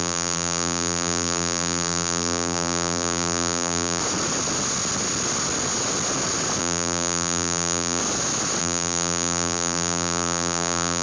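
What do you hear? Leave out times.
Electric angle grinder running with its disc grinding a small metal ring part: a steady high whine over a rasping grind.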